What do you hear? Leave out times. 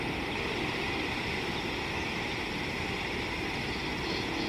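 Steady outdoor ambience: an even hum and hiss, with a few faint, brief bird chirps now and then.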